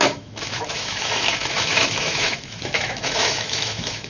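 Clear plastic bag crinkling as a camera lens is unwrapped from it, with a single sharp click just after the start.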